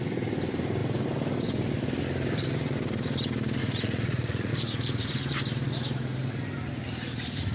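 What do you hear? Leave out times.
Street ambience.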